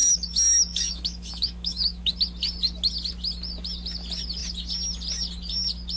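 Two-day-old Serama chicks crying: a non-stop stream of shrill, high peeps, several a second, louder and longer calls at first and near the end, quicker and softer ones in the middle. A steady low hum runs underneath.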